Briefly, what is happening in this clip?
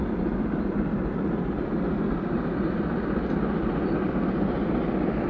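Bavarian S 3/6 steam locomotive and its special train approaching in the distance: a steady rumble that grows gradually louder, with two short sharp clicks.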